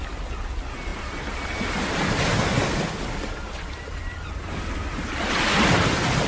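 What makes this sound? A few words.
ocean waves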